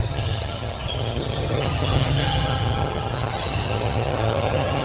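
Handball bouncing and being passed on the wooden floor of a large sports hall, with short high squeaks and players' calls.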